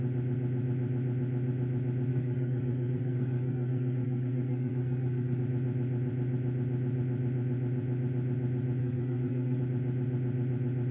Quiet Car Motor
The sound of a newer car in idle